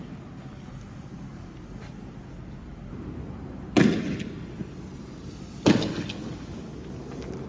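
Two loud shots about two seconds apart, each ringing out briefly, from tear gas launchers firing canisters at protesters.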